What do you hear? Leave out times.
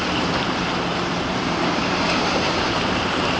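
Boat engines droning steadily over surf and wind buffeting the microphone.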